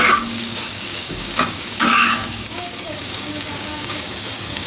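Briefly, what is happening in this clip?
Scrambled egg sizzling steadily on a flat black iron tawa, while a metal slotted spatula scrapes and turns it across the griddle in about five short, louder strokes.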